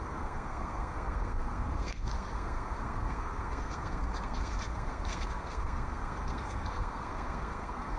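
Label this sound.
golf shot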